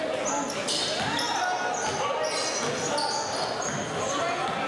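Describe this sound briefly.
Crowd noise in a large, echoing gym during a basketball game: many spectators talking and calling out over a basketball being dribbled on the hardwood court.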